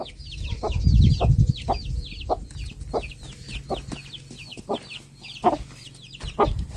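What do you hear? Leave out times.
Hens clucking softly in short low calls while chicks peep rapidly and continuously, with many sharp ticks throughout.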